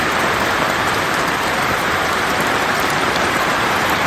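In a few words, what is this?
rain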